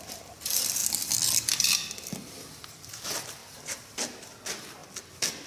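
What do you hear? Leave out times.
Handling noise while jumper cables are being hooked up.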